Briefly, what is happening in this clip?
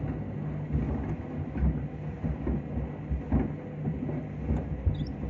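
Front-loading washing machine tumbling shoes on a delicate wash: soapy water sloshing in the turning drum over a low motor hum, with irregular knocks as the shoes drop against the drum.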